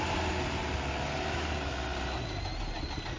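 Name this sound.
truck engine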